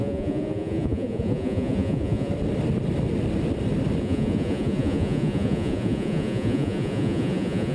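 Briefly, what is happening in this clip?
Car engine accelerating hard at full throttle.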